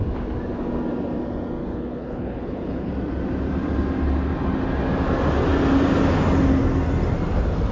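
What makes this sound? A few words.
tractor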